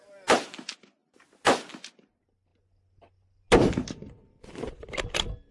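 Springfield Armory Model 2020 Waypoint .308 Winchester bolt-action rifle firing four single shots, one to three seconds apart. A few fainter sharp cracks fall between the last two shots.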